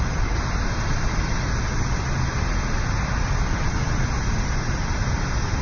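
Steady, even hiss with no beats or distinct sounds standing out.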